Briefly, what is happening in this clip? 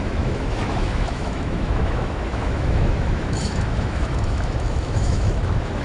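Wind buffeting the microphone in a steady low rumble over the wash of surf, with a couple of faint brief ticks.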